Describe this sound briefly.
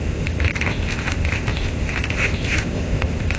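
Packaging being handled while wet wipes are found and used: irregular crackling and rustling over a steady low rumble.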